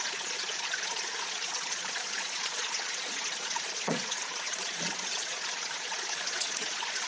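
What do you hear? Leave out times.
Small woodland stream running steadily, with three sharp knocks from handling inside the wooden turbine housing.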